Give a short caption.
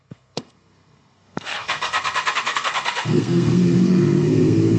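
Benelli 600i motorcycle's inline-four engine being started: a few sharp clicks.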